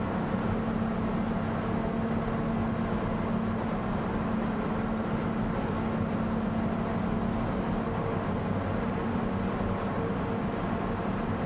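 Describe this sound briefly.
Detroit Diesel 6-71 two-stroke inline-six in a Seagrave fire engine, running steadily under way and heard from inside the cab.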